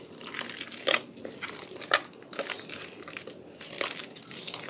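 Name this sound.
soaked soap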